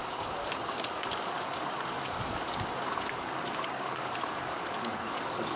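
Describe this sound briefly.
Heavy rain falling steadily, with many individual drops ticking sharply close by.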